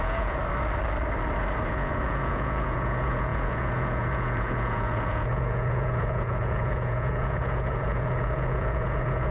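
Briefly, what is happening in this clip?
410 sprint car V8 engine running hard on a dirt oval, heard from inside the open cockpit: a loud, steady drone whose pitch shifts only a little.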